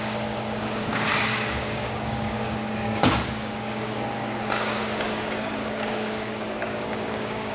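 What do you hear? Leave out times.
Inline roller hockey game heard through the rink's plexiglass: a steady hum under scattered clacks of sticks and puck.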